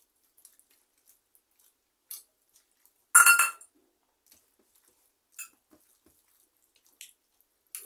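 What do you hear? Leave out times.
Stainless steel plates and bowls clinking as rice is eaten by hand: scattered light clicks of fingers and food against the steel.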